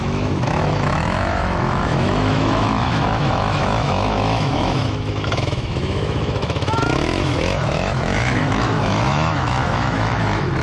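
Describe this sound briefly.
Off-road vehicle engines running under load while riding, the revs rising and falling again and again.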